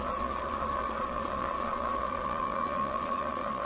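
Compressor ice cream maker running, its motor churning the mix as it freezes: an even, unchanging whir with a constant tone.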